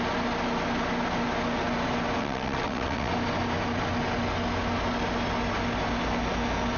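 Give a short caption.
A MARC diesel passenger locomotive's engine running at a standstill.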